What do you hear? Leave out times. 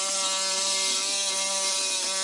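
Milwaukee cordless reciprocating saw running steadily as it cuts through the steel shell of a gas water heater.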